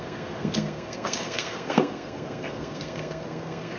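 A few light clicks and taps of a bolt and small metal parts being handled, the sharpest about two seconds in, over a faint steady low hum.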